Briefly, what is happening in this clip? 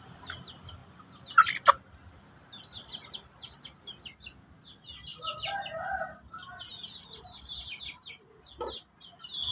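Chickens clucking.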